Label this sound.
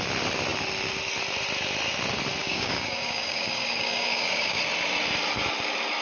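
cut-off saw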